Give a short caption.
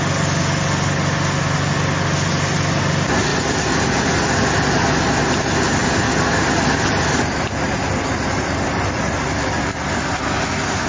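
A steady low motor hum under a constant hiss.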